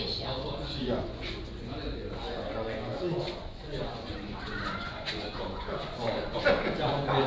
坂里大宅, Beigan Township - in the Old houses
Tourists, Old houses
13 October 2014, ~15:00